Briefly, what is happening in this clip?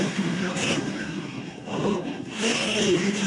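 Electric R/C monster truck accelerating hard.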